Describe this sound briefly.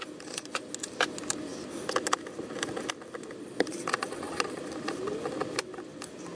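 Screwdriver driving screws into the plastic wheel housing of a Pelican 1650 case: irregular small clicks, rattles and scrapes of metal tool and screws on hard plastic.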